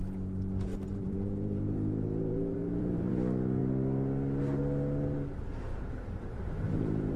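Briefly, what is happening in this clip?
Alfa Romeo GTV's 3.0 V6 engine heard from inside the moving car.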